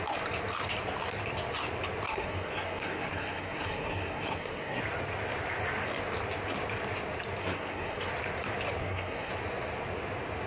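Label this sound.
eating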